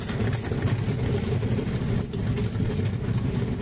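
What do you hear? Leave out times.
Tractor engine running with a steady, even, low drone.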